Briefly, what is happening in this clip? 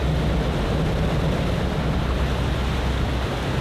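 Twin Mercury 300 hp outboards on a Concept 30 center-console boat running as it cruises by, a steady low drone, with wind and water wash over it.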